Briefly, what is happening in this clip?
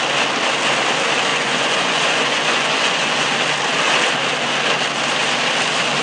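Heavy rain beating steadily on a car's windshield and body, heard from inside the cabin of the moving car.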